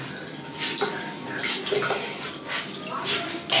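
Bathroom sink tap running, with water splashing irregularly as a doll's hair is rinsed under it.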